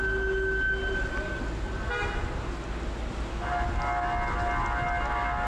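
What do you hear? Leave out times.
Emergency vehicle siren giving short whoops, each sweeping up and holding a steady high note, repeated in groups through the first two-thirds.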